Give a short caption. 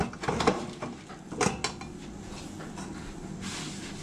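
Kitchen clatter of dishes, pots and utensils knocking and clinking.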